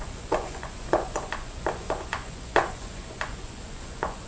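A screw being turned by hand with a Phillips screwdriver to fasten a subwoofer's crossover circuit board, giving about a dozen small, irregularly spaced clicks and creaks. It is tightened gently because the board can crack if the screw is driven too tight.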